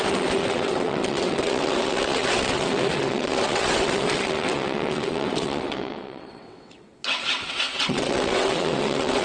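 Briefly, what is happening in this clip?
Yamaha XTX660's single-cylinder engine, breathing through a handmade twin-silencer exhaust, starts and is revved in repeated throttle blips.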